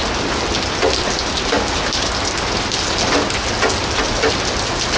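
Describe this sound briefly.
Steady rain falling on pavement, an even hiss dotted with the ticks of single drops.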